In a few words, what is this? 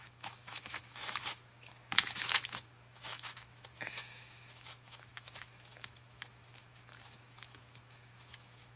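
food handling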